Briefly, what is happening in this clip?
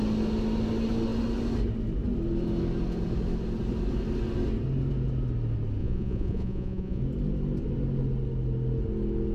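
2005 Subaru Impreza WRX STI's turbocharged flat-four engine under hard track driving, heard from inside the cabin. The engine note climbs in pitch through each gear and drops at each change, with one dip and recovery for braking and accelerating out of a corner. A hiss of wind and road noise comes and goes over it.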